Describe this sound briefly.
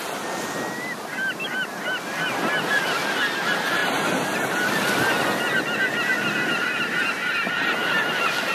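Waves washing on a shore, rising and falling in swells.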